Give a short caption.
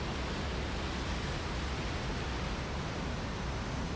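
Steady roar of whitewater rapids rushing around a kayak, heard close up.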